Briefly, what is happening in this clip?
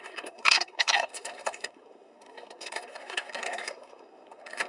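Small metal clicks and scrapes of a headlight retaining ring and its screws being fitted by hand into a 1977 Chevy Camaro's headlight bucket.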